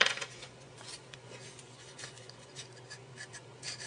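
Small metal and plastic parts of a disassembled Kress angle grinder being handled and worked on: one sharp click about a third of half a second in, then scattered light clicks and scraping. A faint steady low hum runs underneath.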